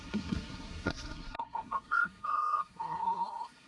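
A person whistling a tune in clear held notes that step up and down, starting about one and a half seconds in. Before that, a rush of wind and water with a few splashes.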